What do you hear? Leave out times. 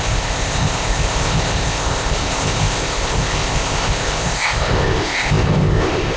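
1969 Chevrolet C10's 350 small-block V8 starting warm and settling into a steady idle.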